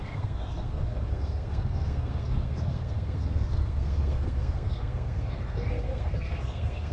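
Low rumble of wind on the microphone of a moving bike, swelling in the middle, with small birds chirping faintly.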